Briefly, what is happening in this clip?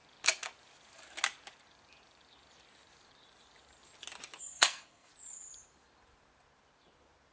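Original Model 25 break-barrel spring air rifle (.22) being handled with a few sharp clicks and knocks.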